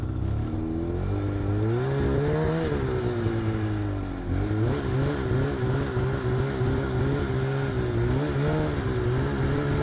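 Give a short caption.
2004 Polaris RMK 800's two-stroke 800 engine revving up and down again and again as the throttle is worked.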